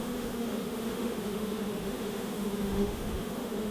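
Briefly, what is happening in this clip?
A colony of honey bees buzzing at the hive entrance, a steady, even hum of many wingbeats.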